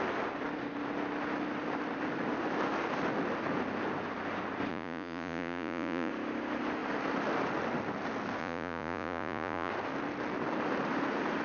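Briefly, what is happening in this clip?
Supermoto motorcycle engine running on the move, its note rising and dropping in pitch with the throttle, over a steady rush of wind and road noise.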